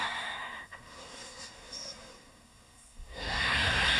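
A woman's slow, deep yoga breaths. One breath trails off in the first second, then after a pause of about two seconds another long breath begins a little past the middle and slowly fades.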